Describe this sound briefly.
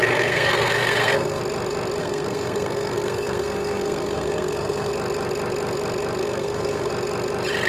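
Hegner Multicut 2S scroll saw running with a steady hum as its blade saws through a small piece of wood.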